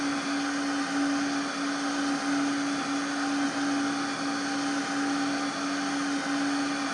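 FlyingBear Ghost 6 CoreXY 3D printer running: a steady whir of its fans over a constant hum, broken by small regular blips about every two-thirds of a second.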